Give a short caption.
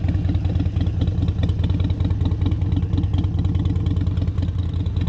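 Harley-Davidson Iron 883's air-cooled V-twin running at a steady idle through a Cobra Short 909 full exhaust, an even, deep pulsing.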